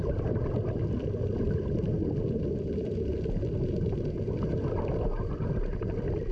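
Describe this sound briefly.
Underwater noise on a night dive: a steady, heavy low rush with gurgling from the diver's exhaled air bubbles, and faint wavering high tones coming and going.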